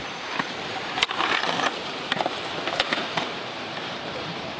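Freestyle kick scooter's wheels rolling over concrete paving, with several sharp clacks along the way, the loudest about a second in and about three seconds in.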